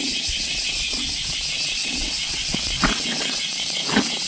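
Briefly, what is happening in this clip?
Steady chorus of insects with a fine, rapid pulsing.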